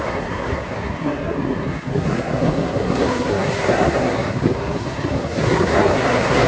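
Small wind-driven waves on a wide river breaking and washing up a sandy shore, with a louder wash near the end. Wind buffets the microphone.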